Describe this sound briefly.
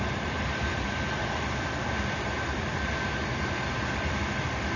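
Passenger train running at speed, heard from inside the carriage: a steady low rumble of wheels on the track with a faint steady whine above it.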